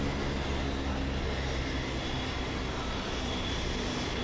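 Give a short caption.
Aircraft engine running steadily.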